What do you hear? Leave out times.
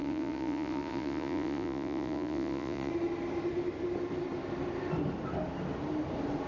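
Class 317 electric multiple unit heard from inside the carriage while moving.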